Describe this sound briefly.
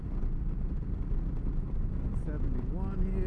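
Steady wind rush and engine drone of a Yamaha V Star 1300 cruiser at highway speed, heavy in the low end.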